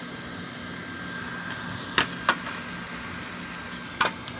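Small motor of a bladeless USB neck fan running: a steady airy hiss with a thin high whine. Three sharp plastic clicks from handling the fan, two close together about two seconds in and one near the end.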